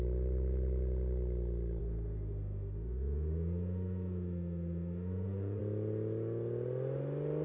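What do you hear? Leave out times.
BMW 1-Series with a 3-inch stainless steel cat-back exhaust, heard from outside the car.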